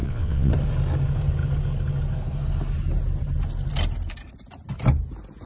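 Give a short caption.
Carbureted GM G-body car engine idling low and steady with its choke now working.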